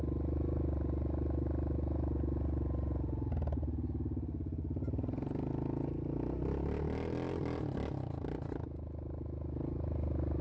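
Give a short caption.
Off-road vehicle engine running as it drives a trail, its engine note shifting up and down several times with the throttle.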